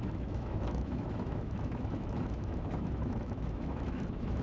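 Light single-engine aircraft's engine and propeller at low power, with the rumble of the ground roll over snow, heard inside the cockpit; a steady, low-heavy noise.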